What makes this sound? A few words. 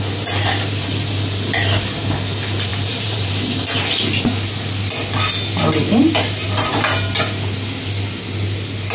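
frying food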